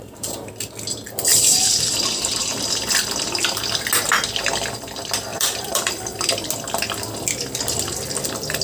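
Eggs frying in hot oil in a kadai: the oil starts sizzling about one and a half seconds in as the first egg hits it, and keeps up a steady sizzle with sharp crackles.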